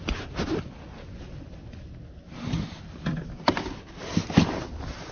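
Scattered knocks, taps and rustles of a largemouth bass being handled and lifted out of a landing net aboard a fishing kayak, over a low rumble of wind on the microphone.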